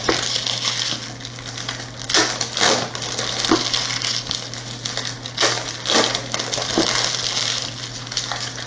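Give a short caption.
Topps Chrome trading cards and packs being handled: steady rustling and crinkling with frequent sharp clicks as cards are flipped and snapped against each other.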